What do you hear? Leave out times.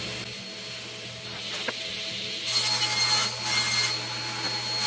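A table saw ripping 3/4-inch plywood.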